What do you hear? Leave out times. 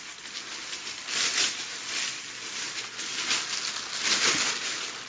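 Plastic bags and sheeting crinkling in irregular bursts as a cat climbs down into and pushes through a heap of them.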